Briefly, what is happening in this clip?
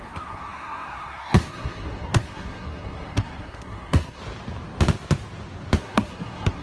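Fireworks display with aerial shells bursting and crackers going off in rapid, irregular bangs.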